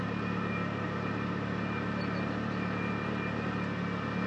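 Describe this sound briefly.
Side-by-side UTV's engine running at a steady, unchanging pitch while cruising along a trail, a constant drone with several steady higher tones above it.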